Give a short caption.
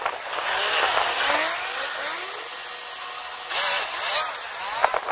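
Street ambience with road traffic: the hiss of passing vehicles swells and fades a few times.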